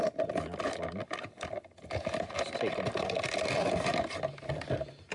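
An action figure's cardboard box and plastic tray and bag being pried open and handled close to the microphone: irregular crinkling, clicks and scrapes that come thickest in the middle.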